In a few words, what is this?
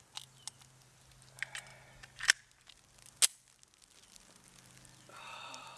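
pistol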